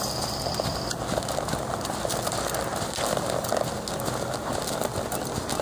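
Hoofbeats of a palomino Quarter Horse gelding jogging on soft arena dirt, with a high steady whistle-like tone in the first second and a single sharp click about three seconds in.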